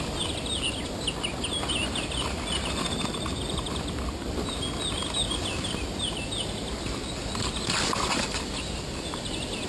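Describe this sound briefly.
Irregular knocks and rustles of handling noise close to a body-worn camera, in three clusters, over a steady outdoor hiss.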